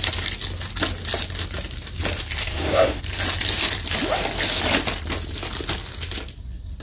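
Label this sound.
packaging wrapper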